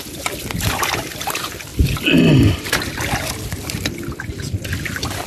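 Hands and a steel bowl working through wet mud and plant debris: soft squelches and light clicks, with one short vocal sound that falls in pitch a little over one and a half seconds in.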